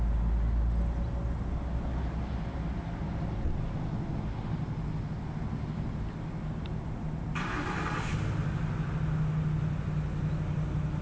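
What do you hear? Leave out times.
Steady low rumble of road traffic and engines.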